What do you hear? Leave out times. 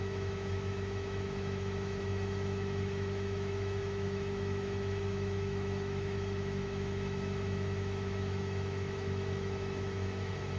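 Electric motor and its variable frequency drive running steadily: a low hum with several faint steady whining tones above it. The motor is drawing about 16 to 18 amps on roughly 136 volts from the drive, which the owner takes for an overload caused by low voltage from the VFD.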